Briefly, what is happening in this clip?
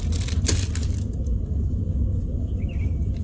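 Wind buffeting the microphone as a low, uneven rumble.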